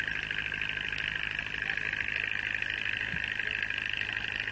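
Shimano Beastmaster electric fishing reel whirring steadily as its motor winds in a hooked fish under load, over a steady low drone from the boat's engine.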